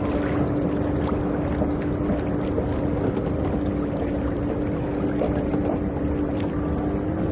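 Wind and water noise aboard a small sailboat, under a steady low hum, with two sharp knocks about half a second apart a little past the middle.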